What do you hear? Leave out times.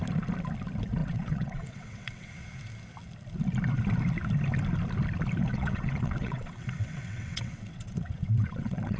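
Scuba diver breathing through a regulator underwater.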